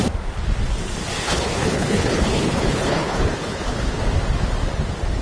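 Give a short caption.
Rough surf breaking and washing on a shingle beach, with strong wind buffeting the microphone.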